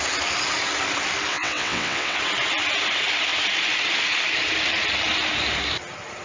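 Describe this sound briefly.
HO-scale model train running close past on the layout's track.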